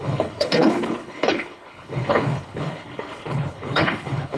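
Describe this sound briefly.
Irregular metallic clicks and clanks from a tractor-trolley hitch being worked by hand, like a ratchet mechanism, over a faint low pulsing.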